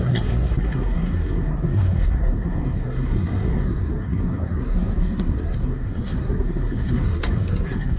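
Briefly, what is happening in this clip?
Low road rumble inside a moving car's cabin.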